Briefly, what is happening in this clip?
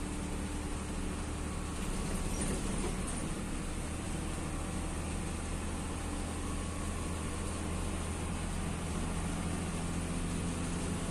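Bus engine running and road noise heard inside the cabin while the bus drives along, a steady hum with the engine note shifting in pitch a few times.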